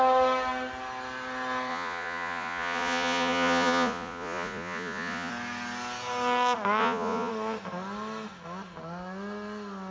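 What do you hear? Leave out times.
Polaris snowmobile engine revving under hard throttle in deep powder.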